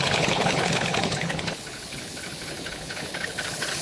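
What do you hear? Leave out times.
A 5-inch gauge live-steam model locomotive running past with its steam hissing, louder as it nears.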